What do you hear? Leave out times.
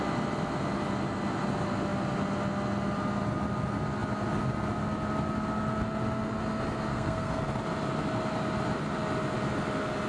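Triumph Daytona 675's inline three-cylinder engine through an Arrow aftermarket exhaust, running at a steady cruising speed with an even engine note, mixed with wind rush on the onboard microphone.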